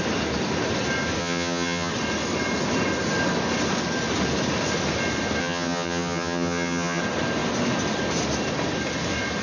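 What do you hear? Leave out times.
Tank cars of a freight train rolling past at steady speed: a continuous rumble and rattle of steel wheels on rail, with faint steady high tones above it.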